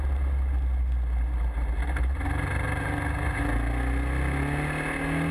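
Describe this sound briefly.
Off-road vehicle's engine running under way, with wind and road rush on a low-mounted camera.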